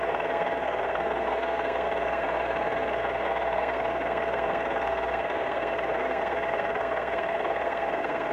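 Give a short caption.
Steady, unchanging whirring hum with a constant high tone running through it, typical of a film projector running while old home movies are played back and re-recorded.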